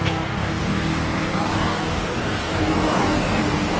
興昌村, Donghe Township - In front of a small temple
In front of a small temple, Traffic Sound, Ducks and geese, Very hot weather
Zoom H2n MS+ XY